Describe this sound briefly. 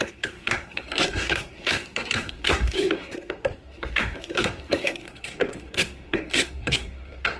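Thick freezer frost being scraped off the inside walls of a chest freezer with a plastic scraper: rapid crisp, crunchy scratching strokes in runs.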